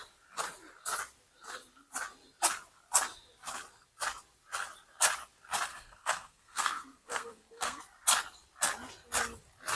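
Footsteps on a concrete path at a steady walking pace, about two steps a second.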